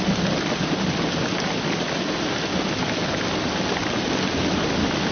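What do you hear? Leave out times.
Steady rain falling.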